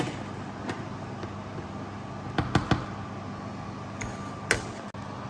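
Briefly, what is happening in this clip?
Metal spoon scraping and knocking against a plastic tub while turning a crumbly lentil köfte mixture.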